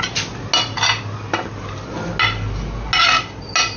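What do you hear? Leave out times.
Steel spoon clinking and scraping against a plate and a metal kadhai as grated dry coconut is scraped in and stirred among dry-roasting spices: about a dozen sharp, irregular clinks.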